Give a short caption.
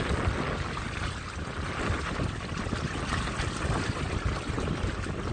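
Water rushing and splashing past the stern of a MacGregor 26X sailboat under sail in a strong breeze, a steady swash of wake with a low wind rumble on the microphone.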